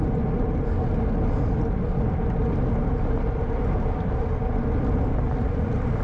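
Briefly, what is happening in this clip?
Loud, steady wind noise on the microphone of a road-bike racer's camera at racing speed, with a steady hum under it.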